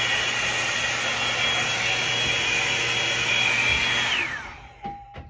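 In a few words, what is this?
hair dryer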